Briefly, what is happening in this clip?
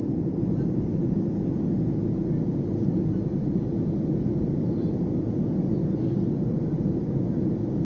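Steady cabin noise of a Boeing 737 airliner in flight, heard from inside the cabin: an even, unchanging low rumble of engines and airflow.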